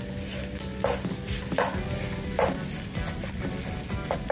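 Fried rice frying in a nonstick pan with a steady sizzle, while a wooden spatula stirs and scrapes through it. The spatula knocks sharply against the pan about five times, the last two close together near the end.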